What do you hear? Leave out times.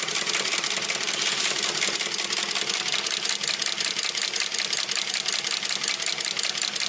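Brush tufting machine running, punching bristle tufts into a round toilet-brush head with a fast, steady mechanical clatter.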